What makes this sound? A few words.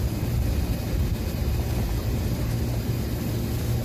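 plastic box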